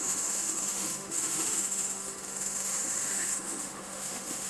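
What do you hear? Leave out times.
Drill press switched on with a click and running while sandpaper is pressed against a wooden dowel spinning in its chuck, a rasping hiss that comes and goes over the motor hum.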